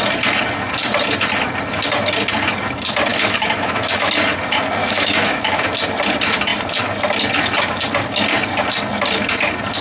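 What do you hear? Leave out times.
Handcrafted wooden steel-ball clock running: steel balls click and rattle continuously against one another and the wooden track as the chain lift carries them up and they roll along the rim of the wheel. A steady hum runs underneath.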